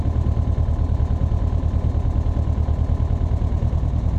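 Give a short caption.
Light aircraft's piston engine idling with a low, steady pulse, running after a cylinder burst in flight.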